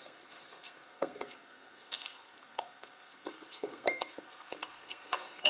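Tableware being handled while eating: scattered light taps and clicks of china and cutlery, with a short cluster of louder ringing clinks about five and a half seconds in.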